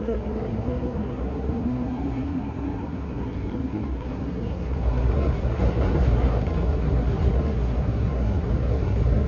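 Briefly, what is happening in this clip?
Osaka Metro 30000A series subway car heard from inside while running, its Hitachi IGBT VVVF inverter and traction motors whining in several steady tones over the rumble of wheels on rail.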